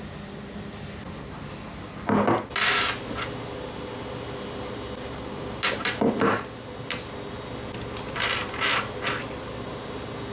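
Crockery clatter: a ceramic mug knocking and clinking against hard surfaces in a few short, sharp groups, over a low steady room hum.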